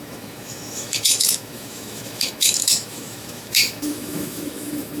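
Metal potato peeler scraping along a chocolate bar in short strokes to shave chocolate curls: a series of quick, sharp scrapes and clicks in the first four seconds or so.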